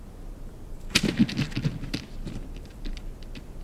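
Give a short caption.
Gould's wild turkey gobbler attacking a turkey decoy.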